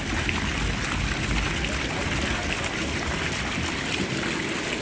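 Small fountain jets splashing steadily into a shallow basin, with wind rumbling on the microphone.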